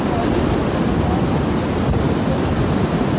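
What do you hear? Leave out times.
Small ocean waves breaking and washing up a sandy beach: a steady, even rush of surf.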